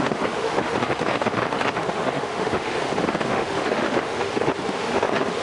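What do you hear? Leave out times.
RIB speedboat running fast across open water: a steady engine drone under heavy wind buffeting on the microphone and the rush of water against the hull.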